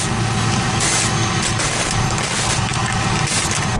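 Cordless drill-driver running in short bursts as it backs out the screws of an LED TV's plastic back cover.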